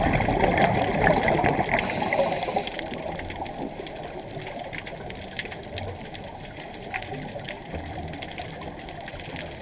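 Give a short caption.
Scuba diver's exhaled bubbles rushing out of the regulator, heard underwater.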